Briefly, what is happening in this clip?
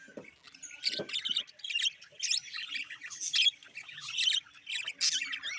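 A group of budgerigars chattering and warbling: a dense, unbroken stream of quick high chirps and squawks.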